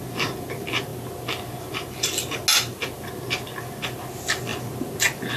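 A person chewing a mouthful of lasagna and salad: soft, irregular wet mouth clicks and smacks, with one sharper click about two and a half seconds in.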